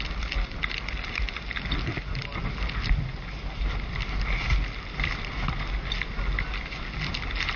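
Wind rumbling on a helmet camera's microphone, with scattered clicks and scrapes of skis and poles shifting in deep snow; the sharpest click comes about three seconds in.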